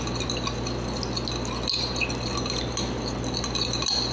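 A metal spoon stirring a runny mixture of melted oils and butters in a glass bowl: light scraping with scattered sharp clinks of metal against glass, the loudest about two seconds in and again near the end.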